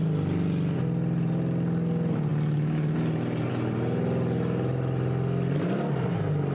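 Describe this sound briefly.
A 1958 Berkeley SE328's small two-stroke twin engine runs steadily as the car drives off.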